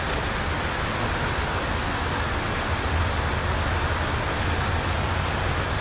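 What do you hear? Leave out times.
Steady rushing noise with a low hum from an air-conditioning unit running.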